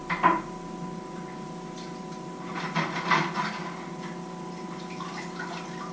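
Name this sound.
kitchen sink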